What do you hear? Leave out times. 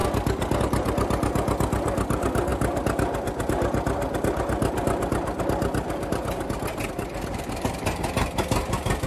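1939 John Deere Model A two-cylinder tractor engine running with a rapid popping beat of firing strokes.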